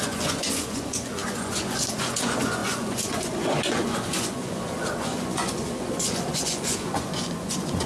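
Scattered light taps and clicks on wooden deck boards, irregular, with a louder knock about four seconds in.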